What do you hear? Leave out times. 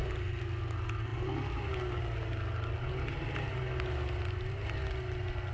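Fishing boat's engine running, a loud steady low rumble with a hum above it whose pitch wavers up and down.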